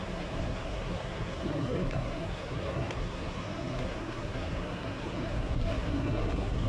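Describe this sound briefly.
Steady rush of water pouring over a weir. A few sharp clicks sit on top of it.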